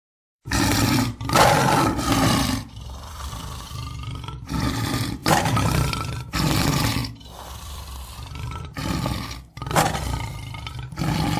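Big cat roaring, a run of about ten deep, loud calls in close succession, each around a second long. It starts abruptly about half a second in and cuts off abruptly near the end.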